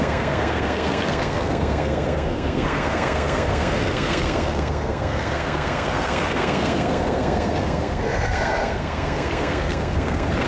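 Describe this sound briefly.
Sea waves washing and splashing against shore rocks in repeated swells, with wind rumbling on the microphone.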